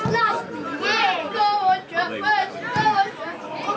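Spectators' voices close by, several people talking over one another, with high-pitched children's voices among them.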